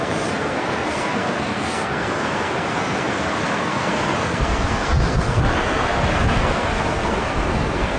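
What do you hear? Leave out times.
Shallow creek rushing over rocks and riffles: a steady wash of running water.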